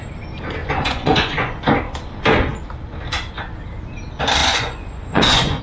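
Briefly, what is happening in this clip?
Ratchet socket wrench clicking in repeated short runs, with pauses between, as the bull bar's chassis bracket bolts are done up tight.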